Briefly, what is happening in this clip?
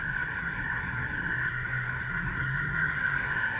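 Modified stock car's carbureted V8 racing engine, heard on board, running hard at racing speed. Its note rises and falls as the car laps the oval.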